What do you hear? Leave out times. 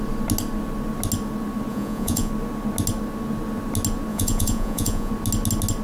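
Computer mouse clicking: irregular single clicks with a few quick runs of two or three, over a faint steady electrical hum.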